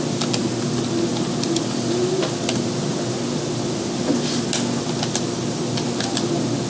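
A few faint, scattered clicks of calculator buttons being pressed, the sharpest about four and a half seconds in, over a low steady hum.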